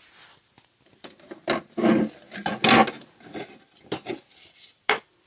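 Plastic pet food bowls being handled and pulled apart from a stack: an irregular run of knocks, scrapes and clatter, loudest about halfway through, with one sharp knock near the end.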